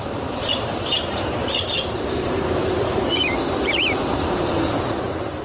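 Several short bird chirps over a steady background hiss, which fades out near the end.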